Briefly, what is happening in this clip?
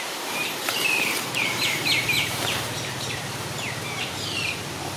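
Small birds chirping.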